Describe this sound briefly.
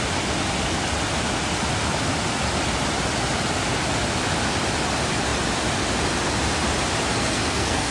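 Mountain stream rushing over bedrock in cascades.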